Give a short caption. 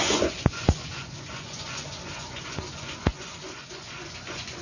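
Steady rain falling, a moderate afternoon shower.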